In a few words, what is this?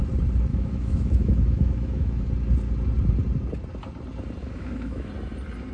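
UTV engine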